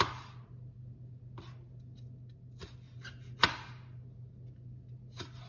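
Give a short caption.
Kitchen knife cutting small tomatoes on a wooden cutting board.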